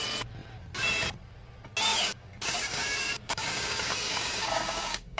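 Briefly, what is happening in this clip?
Cordless drill boring a 2.5 mm pilot hole through a cast aluminium Tesla drive-unit housing, run in about seven short spurts that start and stop sharply.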